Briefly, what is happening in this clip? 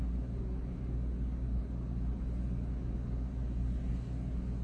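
Steady low hum with a few held tones, from a laptop running as Windows boots from its spinning hard drive.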